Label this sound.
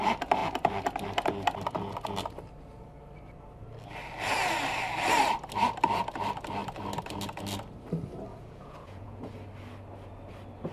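cordless drill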